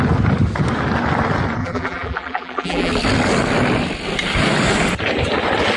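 Mountain bike being ridden on a rough trail: tyre noise and the rattle and clicking of the bike, with wind buffeting the microphone. The sound changes abruptly about two and a half seconds in.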